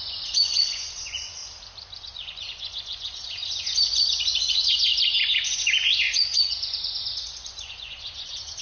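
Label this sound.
chirping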